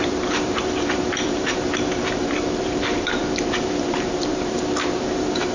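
A person chewing a mouthful of rice with the mouth closed: faint, irregular small clicks, two or three a second, over a steady low hum.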